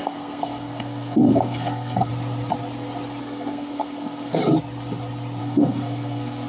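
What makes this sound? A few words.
computer mouse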